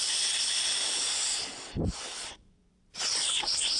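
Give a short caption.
A person smoking cannabis, breathing loudly close to the microphone.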